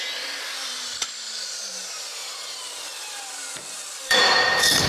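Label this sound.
metal saw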